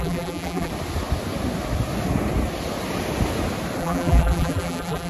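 Atlantic Ocean surf breaking and foamy wash rushing up and over the sand in a steady hiss, with wind buffeting the microphone in irregular low rumbles.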